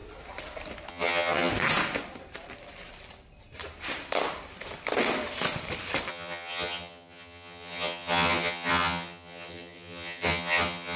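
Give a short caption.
Hands tearing open a parcel's packing: packing tape, foam sheet and plastic bubble wrap ripping and crackling in irregular bursts.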